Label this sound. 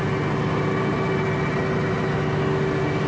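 engine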